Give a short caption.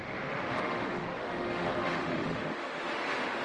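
Boeing 737-700 BBJ's jet engines running at high thrust during the takeoff roll, a steady loud jet noise.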